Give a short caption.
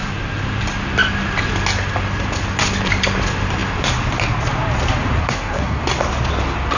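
A sepak takraw ball being kicked and headed back and forth in a rally: about a dozen sharp hollow smacks at uneven intervals. A low steady hum sits underneath.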